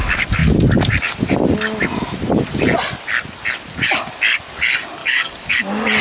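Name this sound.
duck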